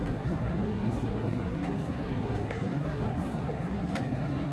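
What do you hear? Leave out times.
Low, steady running noise inside a moving train carriage, with a few faint clicks.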